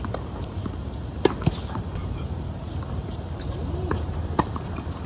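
Tennis ball pops off racquet strings and bounces on a hard court during a rally: sharp single pops a second or more apart, two of them clearly louder than the rest.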